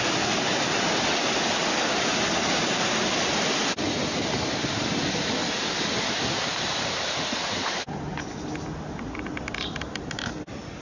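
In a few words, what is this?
rushing noise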